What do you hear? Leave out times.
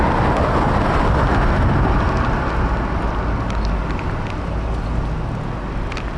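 Street noise heard from a moving bicycle.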